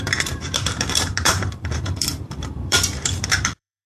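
Box-cutter blade cutting and trimming the thin aluminium wall of a soda can: a run of short, scratchy crackling strokes that cuts off suddenly near the end.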